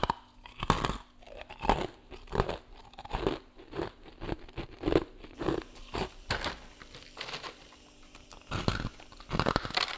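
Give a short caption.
Close-up bites and chewing of hard chunks of freezer frost: many sharp, irregular crunches, one after another, as the frost is bitten off and ground between the teeth.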